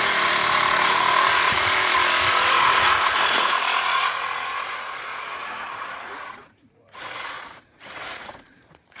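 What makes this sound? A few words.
power tool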